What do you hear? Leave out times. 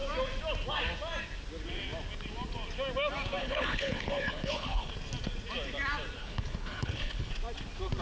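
Five-a-side football on an artificial pitch: players shouting and calling to each other at a distance, indistinct, with scattered thuds of the ball being struck.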